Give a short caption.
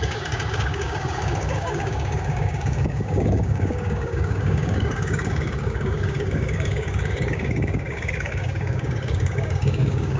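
A formation of propeller-driven piston-engined aircraft approaching low over the airfield.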